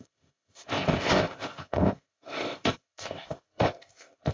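Hands kneading and stretching sticky slime right next to the microphone: a quick, irregular run of squishes, rubs and knocks.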